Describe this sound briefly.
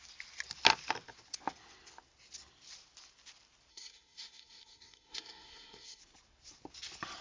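Small hand tools and fingers clicking and scraping on an old revolver's frame as the grip panel is pried loose. Scattered light clicks and short scrapes.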